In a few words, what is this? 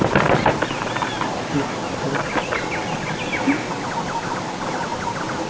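woodpecker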